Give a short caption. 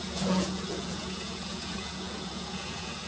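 Passenger train running at speed, heard from a coach doorway behind its EMD diesel locomotive: a steady rumble of wheels, rails and engine.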